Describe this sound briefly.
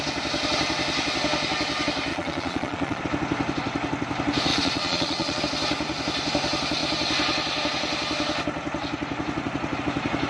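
Engine-driven mobile circular saw bench running steadily, its large blade ripping a waru log into thin battens. The engine's drone holds steady while the high cutting noise of the blade in the wood comes and goes as each pass is fed through.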